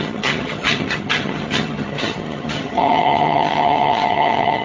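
A telephone ringing: one warbling two-tone ring lasting just under two seconds, starting about three seconds in and cutting off. Before it come a few light knocks.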